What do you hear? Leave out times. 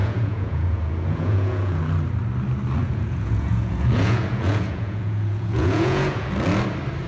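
Monster truck engine revving hard in repeated bursts.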